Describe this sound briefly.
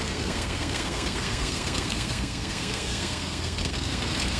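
Heavy rain beating on a moving vehicle, heard from inside the cabin: a steady rush of rain over the low, even rumble of the vehicle driving on the wet road.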